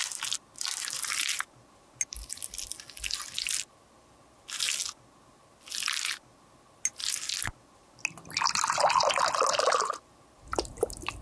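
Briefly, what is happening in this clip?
Close-up handling of lipstick in glass beakers: short crisp strokes of metal tweezers on soft lipstick and small taps on glass.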